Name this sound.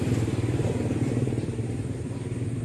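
vehicle engine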